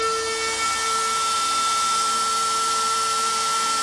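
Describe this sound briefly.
X-Carve CNC router spindle running with a steady whine while its bit carves into a wooden block.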